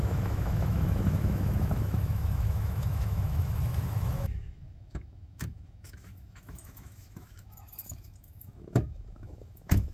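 A steady low rumbling noise that cuts off abruptly about four and a half seconds in, followed by quieter scattered clicks and knocks, with two sharper knocks about a second apart near the end.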